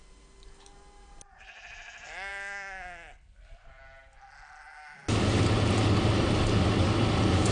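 Sheep bleating faintly: a long, wavering bleat about two seconds in, with weaker calls before and after it. A little past halfway the sound switches abruptly to a louder, steady noise with a low hum.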